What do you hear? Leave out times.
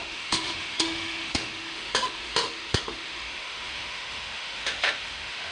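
Pork chops sizzling in a metal wok, with a steady frying hiss. A fork clinks and scrapes against the pan as the chops are turned.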